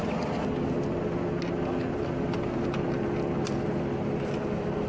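Steady low engine hum of idling vehicles, with a few faint clicks over it.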